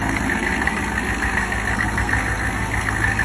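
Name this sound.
truck engine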